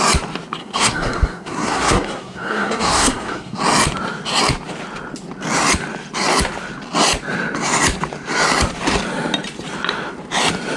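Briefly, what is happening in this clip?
Large number 9 carving gouge cutting into a wood block by hand.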